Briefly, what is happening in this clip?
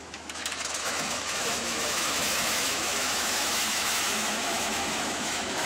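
Excavator tearing down a house.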